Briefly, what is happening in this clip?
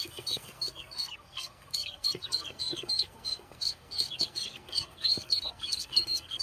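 A brood of newly hatched Muscovy ducklings peeping.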